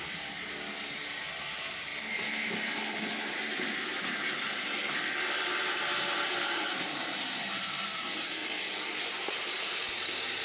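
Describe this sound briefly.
H0-scale model trams running on the layout: the small electric drive motors whir and the wheels rattle over the track.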